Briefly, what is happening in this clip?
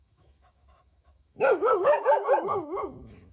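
Dogs barking in bursts.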